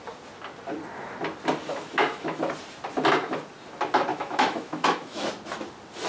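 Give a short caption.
Antique wooden drop-leaf table being handled.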